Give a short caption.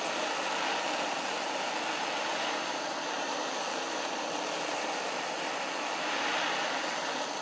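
Handheld butane-cartridge gas torch burning with a steady rushing hiss, its flame heating the aluminium gearbox housing of an angle grinder to free a seized screw.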